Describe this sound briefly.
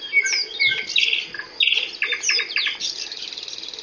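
Songbirds singing together: many short, sharp down-slurred chirps, with a few rapid trills of quickly repeated notes.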